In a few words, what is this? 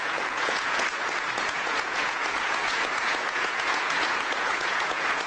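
applause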